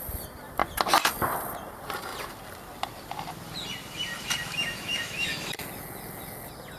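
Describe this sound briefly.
Small birds chirping in repeated runs of quick high notes.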